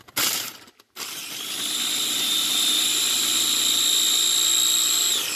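KitchenAid electric food chopper motor spinning its blade through chunks of celery and carrot: it starts up, holds a steady high whine, then spins down with a falling whine near the end.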